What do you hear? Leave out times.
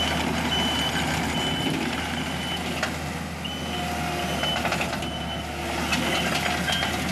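The Kubota V3800 four-cylinder turbo diesel in a Takeuchi TL250 tracked skid steer, running steadily.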